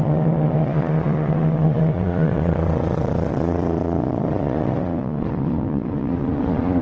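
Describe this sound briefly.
Engines of small race cars running hard on a circuit, several at once, their pitch climbing and dropping as they accelerate, shift and pass by.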